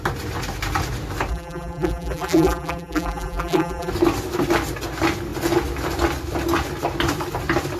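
Wooden spoon stirring a thick liquid-soap mixture in a plastic bucket: repeated soft knocks and squelches, about two to three a second, over a steady low hum.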